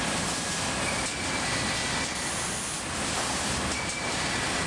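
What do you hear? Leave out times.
Advanced Sawmill Machinery edger infeed conveyor running: chains, rollers and boards moving across the transfer deck make a steady mechanical clatter.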